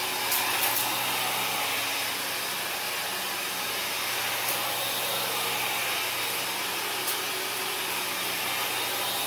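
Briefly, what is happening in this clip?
Kenmore upright vacuum cleaner running steadily on carpet, with scattered sharp crackles and clicks as debris is sucked up through the nozzle.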